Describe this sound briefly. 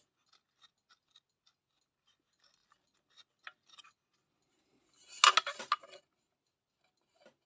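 Scattered small clicks and scrapes of hands and a tool working on a Unitra Zatra power supply's metal case.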